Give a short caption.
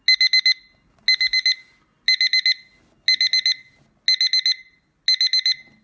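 Rhythm battery alarm clock's alarm beeping loudly.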